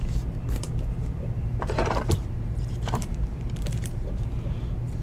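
Trading cards and their clear plastic holders being handled: scattered light clicks and plastic rustles, with a louder cluster about two seconds in, over a faint steady low hum.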